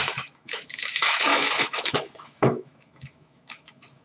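An Upper Deck SP Authentic hockey card pack being torn open by hand: a ripping crinkle of the wrapper about a second in, then a short knock and a few light clicks of cards being handled.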